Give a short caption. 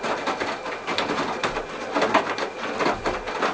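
Candy RapidO front-loading washing machine in its wash phase: the drum turning wet laundry, with water sloshing and clothes falling in an irregular run of splashes and soft knocks.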